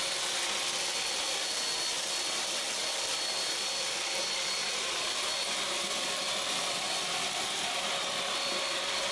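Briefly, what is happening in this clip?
Hosome 22.2 V cordless stick vacuum running.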